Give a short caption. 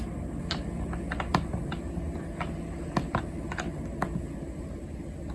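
Buttons on a Yanmar air conditioner's wired remote controller being pressed again and again, giving irregular sharp clicks over a steady low hum.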